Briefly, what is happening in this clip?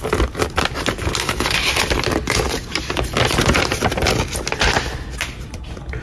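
A folded paper instruction sheet being unfolded and handled.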